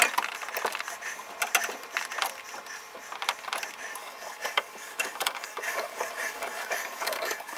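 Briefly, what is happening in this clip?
Hands working a threaded PVC fitting loose from a leaking copper pipe joint: irregular clicks, knocks and rubbing scrapes of plastic and metal being gripped and turned, with louder bunches of clicks scattered throughout.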